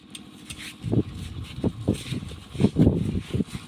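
Bicycle rattling and thudding as it is ridden, with irregular low thumps starting about a second in.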